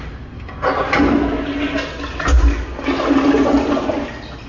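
Alpine Hemlock push-button tank toilet flushing: a rush of water starts about half a second in and drains away near the end, with a low thump partway through and a humming tone in the rushing.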